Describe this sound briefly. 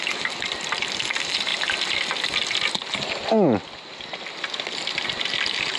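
Wolf spider frying in hot oil in a small pan over a gas-cartridge camping stove: a steady sizzle full of fine crackles.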